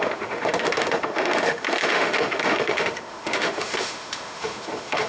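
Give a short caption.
Plastic casing panels of a wall-mounted air conditioner being fitted and snapped back into place by hand during reassembly: irregular clicks and knocks of hard plastic.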